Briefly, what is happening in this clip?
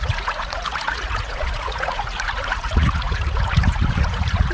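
Steady rush of water from the Dunajec river.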